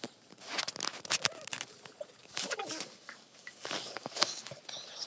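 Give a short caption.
Several chickens pecking at wet mash in a red plastic feeder: a fast, irregular run of sharp beak taps and clicks on the plastic.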